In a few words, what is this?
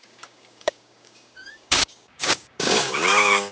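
alarm clock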